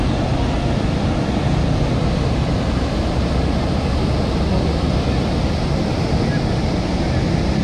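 Flooded Bagmati River rushing past in spate: a steady, even rush of fast brown floodwater with no breaks.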